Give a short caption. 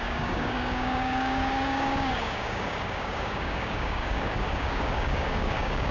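Honda CB750's air/oil-cooled inline-four engine revving up under acceleration.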